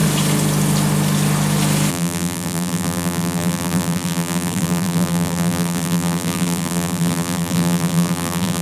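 Aquarium pump running with a steady low hum over the continuous hiss and patter of bubbling, moving water, with small scattered ticks.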